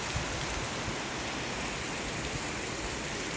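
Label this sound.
rain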